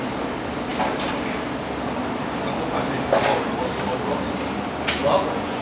Porto, Mercado do Bolhão - short soundwalk around the stalls
a couple of man talking over coffee and sounds of crates being thrown n a near by corridor, old refrigerating unit churning out on the wall, vendors talking to each other and to customers, at the end walking by a small bistro/cafe, filled with locals, talking about something feverishly.